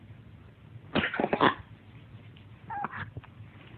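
Maine Coon kitten vocalizing at a dog in two short outbursts. The first and louder comes about a second in and lasts under a second; a shorter one follows about three seconds in.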